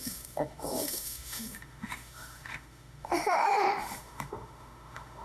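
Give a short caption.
Baby of about nine months babbling.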